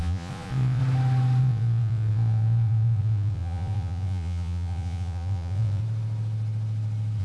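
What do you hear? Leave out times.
Supercharged 6.2-litre HEMI V8 of a 2021 Dodge Charger Hellcat cold-starting.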